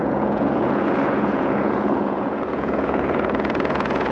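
Helicopter's rotor and turbine engine running steadily as it hovers close by with a load slung beneath it, with a fast chop of the blades coming through more clearly near the end.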